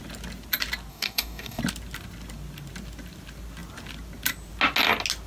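Small plastic and metal parts clicking and tapping as an RC truck's brake disc and caliper are pressed onto the wheel hub by hand: a few light clicks, then a louder run of clicks about four and a half seconds in.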